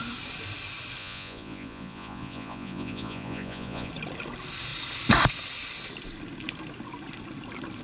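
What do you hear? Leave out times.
Scuba diver breathing through a regulator underwater.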